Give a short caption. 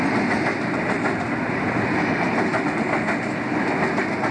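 Freight train of container and coal wagons rolling past close by: a steady rumble of steel wheels on rail, with rapid clicks and clatter from the wheels over the rail joints.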